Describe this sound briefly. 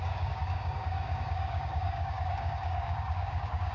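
Model freight train running steadily: an even hum with a low rumble underneath, no chuffing rhythm.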